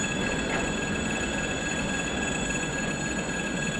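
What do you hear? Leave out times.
Railway level crossing's electric warning bell ringing steadily while the signals flash, over the low rumble of a departing freight train.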